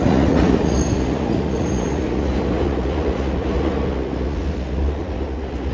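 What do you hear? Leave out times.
New York City Subway train running through on the BMT Brighton Line: a loud, steady rumble of wheels on rails that gradually fades.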